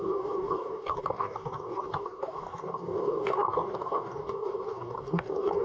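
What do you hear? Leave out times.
Muffled underwater sound picked up by a camera under water: a swelling and fading wash of water noise and gurgling, with many small clicks and crackles throughout.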